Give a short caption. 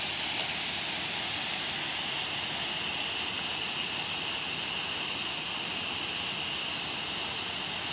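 Waterfall cascading over layered rock ledges into a shallow pool.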